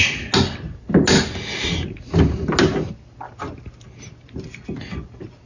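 Clicks and knocks of a steel carriage bolt and bracket being fitted by hand into a lawn tractor's steel frame. Three sharper knocks come in the first three seconds, the loudest about a second in, then only faint small taps.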